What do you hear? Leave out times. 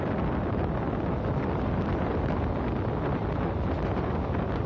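Wind buffeting the microphone of a phone held out of a moving train, a steady loud rush, mixed with the low rumble of the train running along the track.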